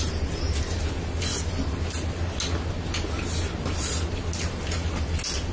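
Mouth sounds of people eating by hand: irregular wet smacks and clicks of chewing, with a sharper click about five seconds in, over a faint steady low hum.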